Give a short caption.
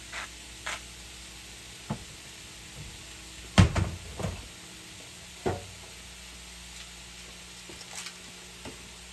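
Crab meat, onion and bell pepper frying quietly in a pan with a faint steady sizzle.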